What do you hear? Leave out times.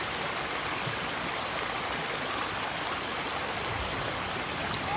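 Steady rush of sea water washing over a rocky shore.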